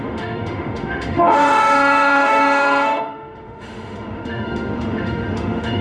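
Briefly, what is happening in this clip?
Diesel switcher locomotive sounding its horn in the long-long-short-long pattern used at a grade crossing, over the running of its diesel engine.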